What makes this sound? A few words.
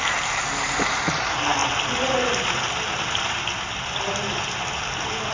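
rain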